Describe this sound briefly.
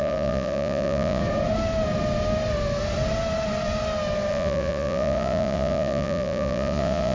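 FPV drone's motors and propellers whining at a steady pitch that wavers gently up and down with the throttle.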